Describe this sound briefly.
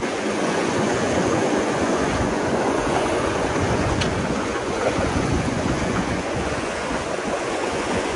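Sea surf washing steadily on the shore.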